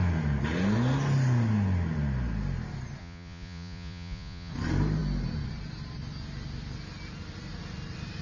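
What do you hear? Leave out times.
Nissan Navara engine breathing through a full straight-through exhaust with no resonator and a short side-exit tip. It idles.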